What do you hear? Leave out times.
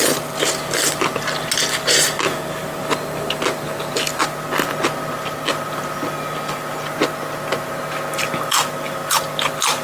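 A person biting and chewing crunchy food.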